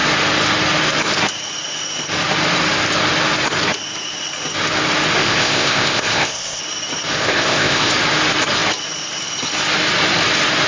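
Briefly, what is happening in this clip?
Automatic rotary filling and capping machine running.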